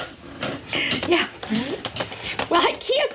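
Voices talking, the words indistinct, with a short scuffing noise at the very start.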